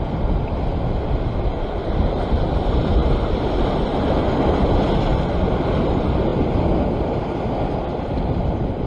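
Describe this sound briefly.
Wind buffeting the microphone over the steady wash of sea waves against rocks, swelling and easing slowly.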